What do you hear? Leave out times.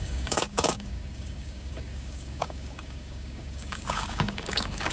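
A car tyre rolls slowly over toothpaste tubes and balloons filled with toothpaste.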